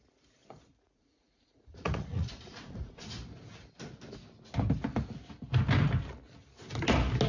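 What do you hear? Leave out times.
Hard plastic storage tub and its ventilated lid being handled and moved, giving a string of irregular knocks and thuds of plastic.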